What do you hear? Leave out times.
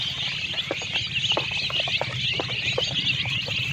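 A flock of baby chicks peeping continuously, many high chirps overlapping.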